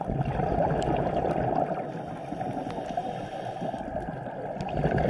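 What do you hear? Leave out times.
Scuba regulator exhaust bubbles heard through an action camera's underwater housing.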